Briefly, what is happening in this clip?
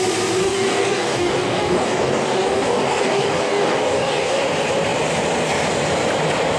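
Meitetsu 100 series electric train moving along an underground platform: a steady rumble of wheels on rail with a motor whine that rises slowly in pitch as the train gathers speed.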